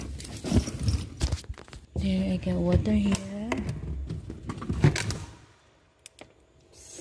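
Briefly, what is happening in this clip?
Thuds, knocks and handling noise inside a car, at uneven intervals.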